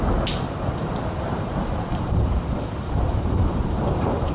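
Rolling thunder rumbling through a steady rain, loudest a little past the middle, with rain falling on a wet concrete driveway and one sharp tick about half a second in.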